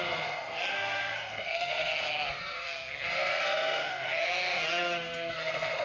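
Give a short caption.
A flock of Zwartbles ewes bleating, many overlapping, quavering calls from several sheep at once, one after another, with a few louder bleats standing out.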